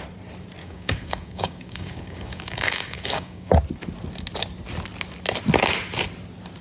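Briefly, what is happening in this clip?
Glossy, sticky slime being pressed, poked and pulled by hand, giving irregular crackling pops and clicks.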